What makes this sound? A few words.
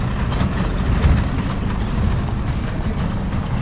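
vehicle engine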